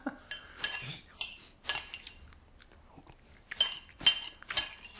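Metal spoon clinking against a white ceramic bowl of gomtang as soup is spooned out: a string of short, sharp clinks at uneven intervals.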